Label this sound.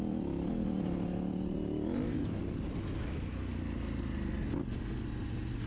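motorcycle engine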